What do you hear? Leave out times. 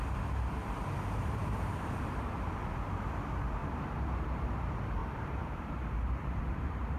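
Multi-lane expressway traffic: a continuous stream of cars passing, heard as a steady wash of tyre and engine noise with a deep rumble underneath.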